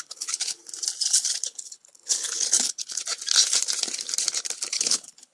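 Foil wrapper of a baseball card pack being torn open and crinkled, in several crackly stretches that stop near the end.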